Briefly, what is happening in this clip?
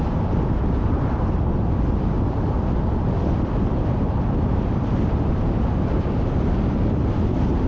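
Steady road and wind rumble of a car driving on a paved road, with no changes through the stretch.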